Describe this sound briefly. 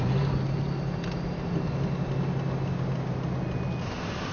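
Car engine and road noise heard from inside a car driving slowly.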